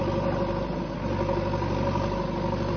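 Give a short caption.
JCB 3DX backhoe loader's diesel engine running steadily as the machine works, with an even, unbroken hum.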